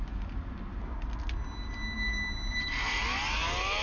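A few light handling clicks, then about three seconds in a handheld cordless vacuum cleaner switches on: its motor spins up with a rising whine over a rush of air and settles into a steady run.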